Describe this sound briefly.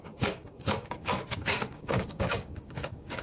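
Clear plastic refrigerator storage bins, drawers and bottles being handled and set onto shelves: a dense, uneven run of plastic clicks, taps and knocks.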